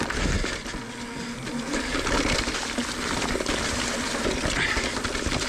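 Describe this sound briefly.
Mountain bike riding fast down a dirt flow trail: a continuous rush of wind and tyre noise, with frequent knocks and rattles from the bike over bumps.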